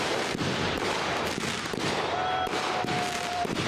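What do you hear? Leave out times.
Aerial fireworks going off in a dense, unbroken barrage of sharp bangs and crackling.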